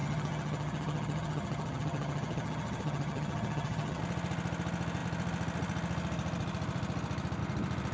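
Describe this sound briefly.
Small engine running at a steady speed, with a low even hum.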